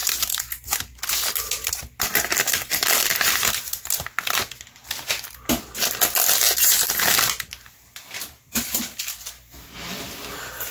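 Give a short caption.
Foil and plastic wrappers of trading card packs crinkling and rustling in repeated bursts as they are handled and pulled out of their packaging.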